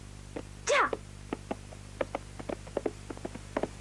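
A short loud cry falling in pitch about a second in, then a horse's hooves clopping at a walk on hard ground, several irregular clops a second.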